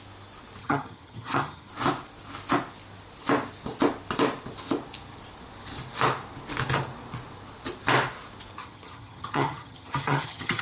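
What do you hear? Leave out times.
Kitchen knife chopping an onion coarsely on a plastic cutting board.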